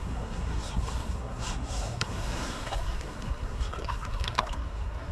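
Flowing river water trickling and gurgling over a steady low rumble, with a few small clicks and splashes.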